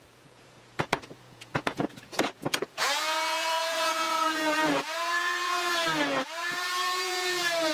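A few sharp clicks and knocks of a hand chisel chipping at a wood block. About three seconds in, a corded rotary tool starts and runs with a high whine that dips in pitch each time its bit bites into the wood, cutting out a notch.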